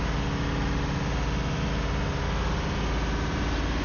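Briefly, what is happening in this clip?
Bumboat engine running steadily under way with an even low throb, heard from inside the boat's wooden cabin.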